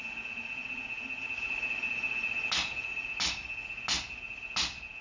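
Magnetic-base tapping machine running with a steady high whine. About halfway through come four sharp metallic clicks, evenly spaced, roughly one and a half a second.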